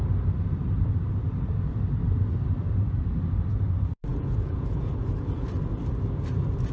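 Steady low rumble of road and engine noise inside a moving car's cabin, cut by a split-second dropout to silence just past halfway.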